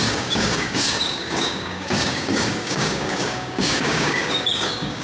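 Boxing gloves striking a hanging heavy punching bag: about ten punches in quick pairs and threes, with short faint squeaks between them.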